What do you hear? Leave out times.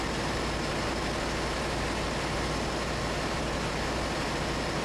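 Loud, steady engine-room machinery noise aboard a ship: a constant low drone with a few steady whining tones above it, unchanging.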